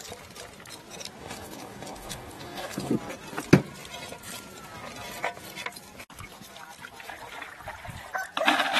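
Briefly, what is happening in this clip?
Mostly quiet: a knife cutting a singed rat carcass in a metal pot of water, heard as a few soft clicks and taps.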